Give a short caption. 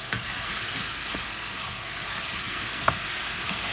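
Diced meat sizzling as it fries in oil in a nonstick wok, stirred with a wooden spoon.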